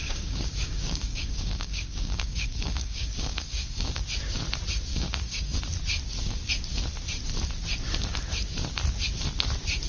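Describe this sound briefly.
Wooden reflexology stick pressed and worked back and forth over the sole of a bare foot, skin rubbing against the wood in a continuous stream of fine crackles and small squeaks.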